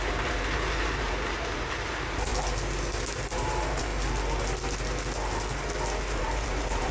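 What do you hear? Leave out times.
Food sizzling on a flat iron tawa over a gas flame: first a steady soft hiss.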